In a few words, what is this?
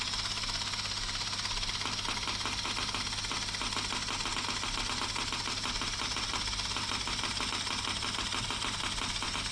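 scanner software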